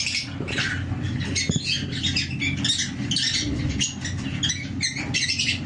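African lovebird chicks in the nest box giving begging calls: a run of short, raspy, high-pitched chirps several times a second, over a steady low hum.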